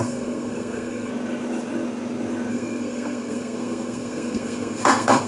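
A steady low electrical hum of room background with faint handling noise as filling is placed into a dough-lined dish. Two sharp knocks come close together about four and a half seconds in.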